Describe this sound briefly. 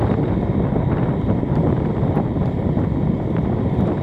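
Wind rushing over the microphone of a moving motorcycle, with a steady low rumble of engine and road noise underneath.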